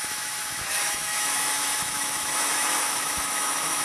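Cordless drill running at speed, with a steady motor whine, boring down through a timber strip and the boat's cored side deck: fibreglass top skin, foam core and bottom skin.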